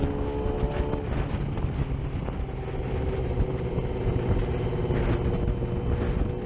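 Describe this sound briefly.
Yamaha R6 sportbike's inline-four engine running at road speed.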